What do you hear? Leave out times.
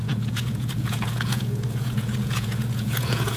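Thick slime being stretched, twisted and coiled by hand, giving many small sticky crackles and pops over a steady low hum.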